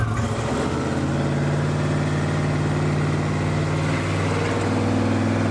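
Drag car's engine running as the car pulls away, heard from inside the cabin. Its note changes about a second in and again about five seconds in.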